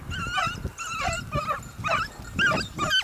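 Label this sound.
hounds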